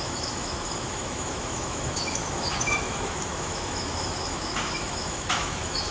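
Crickets and other night insects calling steadily, a high pulsing trill of about five pulses a second over a steady high drone, with a few faint clicks.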